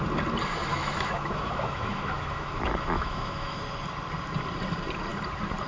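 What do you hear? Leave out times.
Muffled underwater sound through a GoPro housing.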